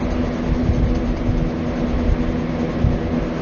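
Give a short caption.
A pen-shaped drawing tool rubbing and scratching in short repeated strokes on sketchbook paper, over a steady low hum.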